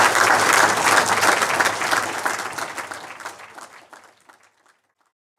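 Audience applauding, a dense patter of many hands clapping that fades away over the second half and stops about four and a half seconds in.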